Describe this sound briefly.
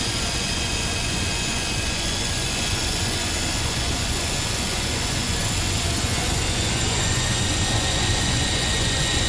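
Esky CP V2 electric RC helicopter running on the ground with its main rotor spinning: a steady high motor and gear whine over rotor noise.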